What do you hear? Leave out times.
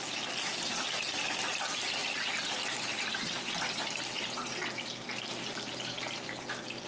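Spring rolls deep-frying in a fryer of hot oil: a dense, steady sizzle and crackle of bubbling oil.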